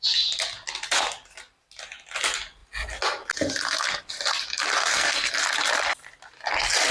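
A brown paper mailer envelope being torn open and crumpled by hand: irregular bursts of paper crinkling and tearing, loudest near the end.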